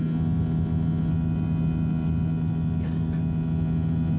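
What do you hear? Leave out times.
Cabin noise of a Boeing 737-700 in its climb after takeoff: the CFM56-7B turbofan engines and airflow make a loud, steady drone, with a deep hum and a set of steady whining tones above it.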